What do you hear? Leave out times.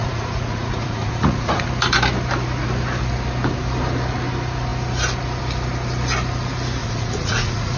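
Liquid-fuel two-burner camp stove burning with a steady low hum.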